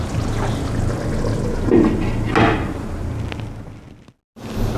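Beef curry gravy simmering in a karahi, a low steady bubbling, with two sharp clinks less than a second apart about two seconds in. The sound fades out briefly near the end.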